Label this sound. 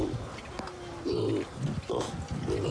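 pig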